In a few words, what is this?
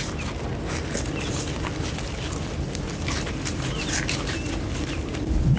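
footsteps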